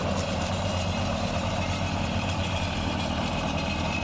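Swaraj 855 tractor's three-cylinder diesel engine running steadily under load at about 1600 rpm, driving a 7-foot Shaktiman rotavator through heavy, sticky black clay.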